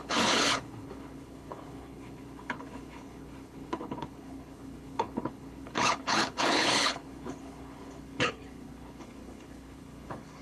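Cordless drill-driver run in short bursts on the screws of a small cooling fan. There are three quick runs at the start and a second cluster about six seconds in, each one speeding up and slowing down, with a few light clicks between them.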